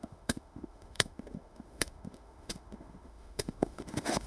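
Diagonal cutters snipping through the tape on a cardboard shipping box: sharp single snips roughly once a second, coming quicker near the end along with the rustle of cardboard.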